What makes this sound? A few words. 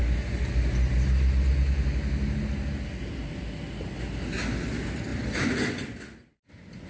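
vehicle engine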